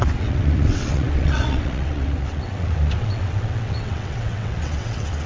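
Steady low rumble of outdoor background noise, with a few faint clicks over it.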